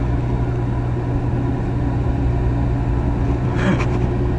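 Steady low drone of a returning fishing boat's engine running across the harbour, with one brief short noise about four seconds in.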